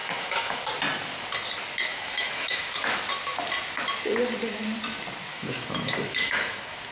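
Wooden spoon stirring meat and chickpeas frying in a stainless steel pot: a soft steady sizzle with irregular clicks and knocks of the spoon against the pot.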